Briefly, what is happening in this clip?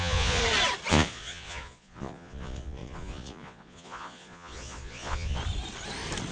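Traxxas XRT 8S electric RC truck driven hard over grass: its brushless motor whines up and down in pitch with each throttle burst, over a constant rush of tyre and drivetrain noise.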